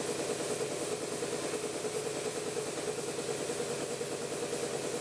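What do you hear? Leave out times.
Kippax Benchtop Model 2818 screen printing machine running with a steady mechanical hum, a strong mid-pitched tone with overtones.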